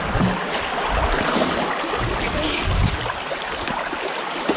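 Small creek flowing past, a steady rush of water.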